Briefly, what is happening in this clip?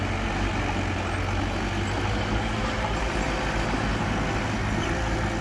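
Small bulldozer's diesel engine running steadily, a low rumble with a faint whine that rises and dips a little.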